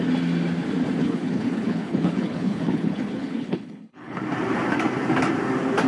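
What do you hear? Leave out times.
Southern Region diesel-electric multiple unit ('Thumper') running steadily with a low engine hum as the train moves slowly over the rails, with occasional clicks from the wheels over rail joints.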